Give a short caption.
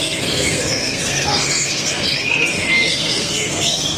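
Caged orange-headed thrushes singing: a continuous, dense stream of quick, varied chirps and whistled notes.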